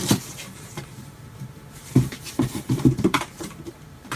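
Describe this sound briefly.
Kittens scrambling on and inside a cardboard box, making irregular scuffs and knocks of paws and bodies against the cardboard.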